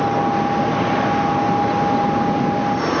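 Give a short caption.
Steady drone of a passenger ferry under way.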